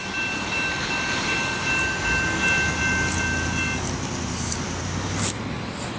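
Level-crossing warning bell ringing as a steady high tone, stopping about three and a half seconds in as the crossing gates rise after the train has cleared. A low engine rumble runs underneath, with a sharp click near the end.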